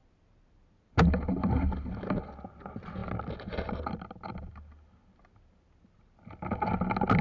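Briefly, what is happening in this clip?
Water splashing and sloshing in two bursts in the shallows, each starting with a sharp knock.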